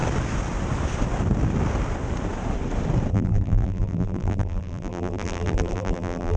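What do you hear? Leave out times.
Loud, steady wind rushing over the microphone in skydiving freefall.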